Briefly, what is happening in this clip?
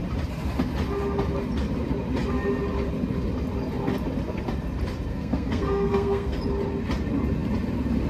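GB Railfreight Class 66 diesel locomotive running past.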